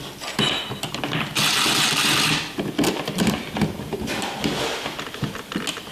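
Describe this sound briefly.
Cordless impact driver with a Phillips bit driving the mounting screws of a GFCI thermostat into a wall electrical box.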